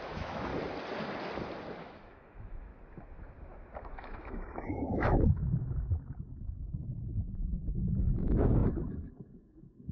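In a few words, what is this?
river water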